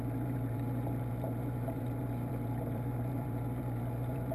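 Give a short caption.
Saltwater aquarium's water pump running: a steady low hum with a constant rush of moving water, unchanging throughout.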